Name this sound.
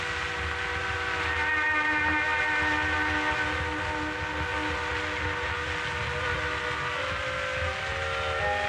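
orchestra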